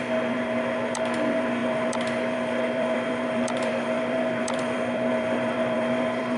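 Steady low electrical hum, with about six sharp computer mouse clicks spaced a second or so apart.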